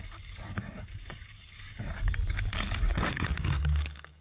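Skis sliding over snow with wind rushing on the camera microphone. About two seconds in comes a louder jumble of knocks and scrapes as the skier crashes and the camera tumbles into the snow, then it dies away.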